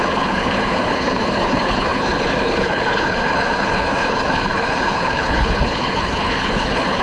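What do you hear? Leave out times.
MH-65 Dolphin helicopter in flight, heard from inside the cabin: a steady engine and gearbox whine of several fixed tones over a broad rushing noise, holding constant with no change in pitch.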